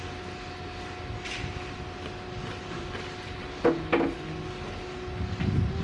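A steady mechanical hum runs throughout. About three and a half seconds in come two sharp knocks in quick succession, and a low rumble follows near the end.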